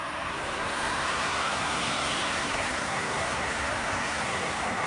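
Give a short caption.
Passenger train passing at speed on the Northeast Corridor.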